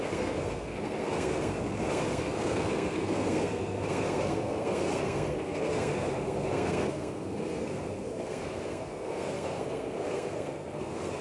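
Train running along the track: a steady noisy rush with a faint regular beat. High wheel squeals begin near the end.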